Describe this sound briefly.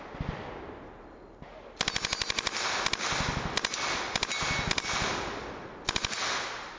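Submachine guns firing repeated full-auto bursts.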